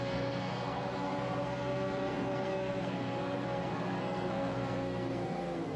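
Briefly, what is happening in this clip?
Skid steer engine running steadily, heard from inside the cab.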